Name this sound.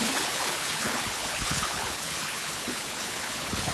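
sea waves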